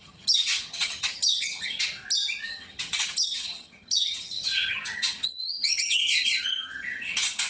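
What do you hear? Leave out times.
White-rumped shama (murai batu) singing loudly in phrase after phrase of rapid sweeping whistles and sharp clicking notes, each burst separated by a short pause.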